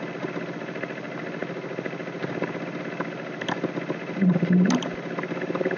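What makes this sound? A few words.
mouse click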